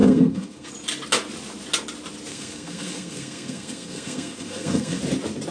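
A mini stepper squeaking and creaking as it is stepped on, loudest just at the start and again around five seconds in, with a few sharp light clicks in the first two seconds.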